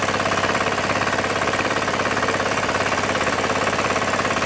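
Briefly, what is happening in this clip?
Kirloskar power tiller's single-cylinder engine running steadily under load while its rotary tines churn through dry, stony soil.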